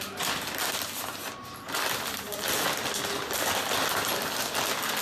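Clear plastic packaging bag crinkling and rustling in irregular crackles as it is handled and opened.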